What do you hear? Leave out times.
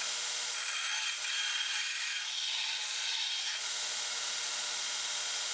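Vertical belt grinder running, grinding a steel seat iron held in tongs against the belt: a steady hiss that grows louder in stretches where the steel is pressed on. A few light taps of steel being handled come first.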